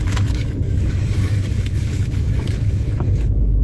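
Paper food wrapper rustling and crinkling, over a steady low hum inside the car; the rustling stops about three and a half seconds in.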